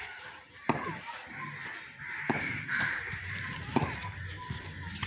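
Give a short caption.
Crows cawing repeatedly.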